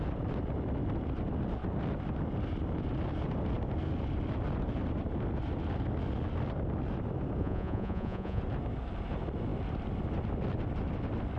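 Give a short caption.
Steady wind rushing over the microphone of a Gatoma 200 motorbike riding at speed, with the bike's engine and road noise underneath.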